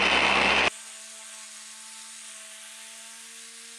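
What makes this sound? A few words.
polisher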